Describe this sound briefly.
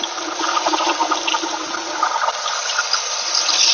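Chicken wings sizzling with a steady crackling hiss on a pellet grill's grate at high heat, with a few light clicks as metal tongs turn them.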